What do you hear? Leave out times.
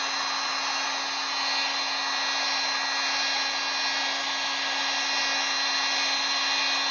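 Heat gun running steadily, a blowing rush of air with a steady motor hum and whine.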